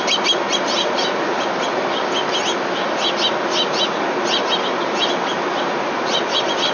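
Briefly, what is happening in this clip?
House finches chirping.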